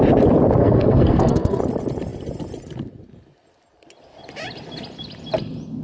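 Bicycle riding along a dirt trail: rumbling tyre and wind noise, with a thin, very high whine for about a second and a half partway through. The sound then cuts off suddenly to near silence, with only faint clicks afterwards.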